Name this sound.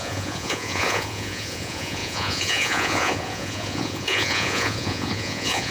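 stirring spatula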